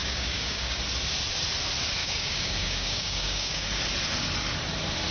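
Steady wash of traffic driving through a flooded road in rain: tyres hissing and spraying through standing water over a low rumble of engines.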